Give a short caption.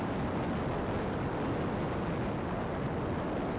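Wind noise buffeting the microphone of a camera moving fast downhill on an open road.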